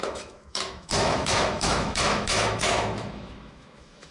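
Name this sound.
hammer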